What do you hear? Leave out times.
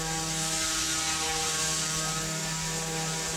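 Bosch GSS 1400/A electric orbital sander running against wood with a steady motor whine.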